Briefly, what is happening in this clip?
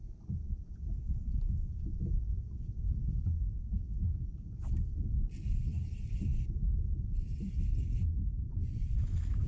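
Wind buffeting the microphone on an open boat deck.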